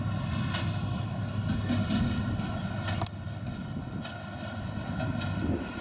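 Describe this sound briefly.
Claas Arion tractor's diesel engine running steadily under load as it pulls a baler along a straw windrow.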